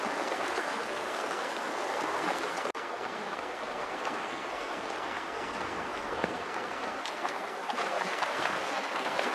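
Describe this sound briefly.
Shallow stream rushing over stones, a steady wash of water.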